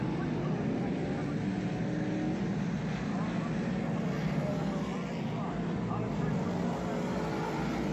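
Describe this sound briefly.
Several 358 modified dirt-track race cars, small-block V8 engines, running hard as the pack laps the track. The engine note rises and falls continuously.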